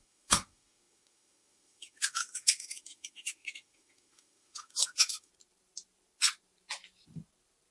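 Eggs being cracked into a glass measuring cup: sharp taps followed by clusters of crisp crackling clicks as the shells break and are pulled apart, twice. There is a dull knock near the end.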